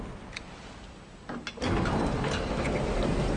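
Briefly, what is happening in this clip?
1984 Schindler lift's side-opening car doors sliding shut.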